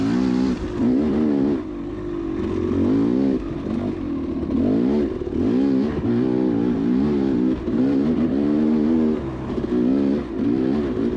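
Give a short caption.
Dual-sport motorcycle engine revving up and down over and over as the throttle is worked along a dirt trail, with short dips where it is rolled off.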